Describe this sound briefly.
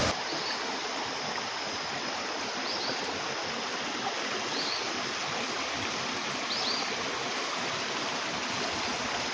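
Shallow mountain stream flowing steadily over rocks and gravel, a continuous even sound of running water.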